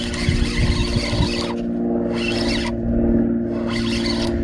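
Steady drone of a boat engine running at a constant pitch, with a few short bursts of hiss over it.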